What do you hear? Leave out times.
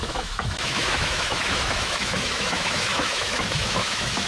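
Water from the clay pots of a bullock-driven Persian wheel pouring and splashing into a wooden trough, a steady rushing splash.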